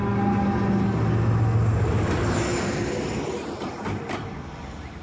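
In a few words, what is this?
locomotive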